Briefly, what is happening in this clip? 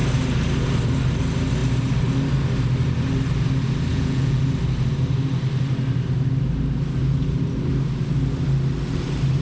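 Petrol lawn mower engine running steadily under load while cutting thick grass.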